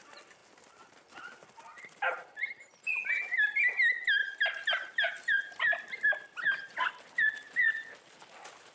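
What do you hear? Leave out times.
Three-month-old podenco puppies barking and yelping in quick series of short, high calls.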